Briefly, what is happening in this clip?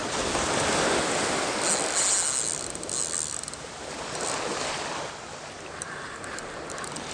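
Small surf waves breaking and washing up a sandy beach.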